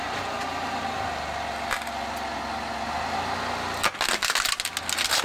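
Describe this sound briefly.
A car's front tyre rolls slowly over a wooden plank laid on a plastic toy blaster, with the engine running steadily at low speed.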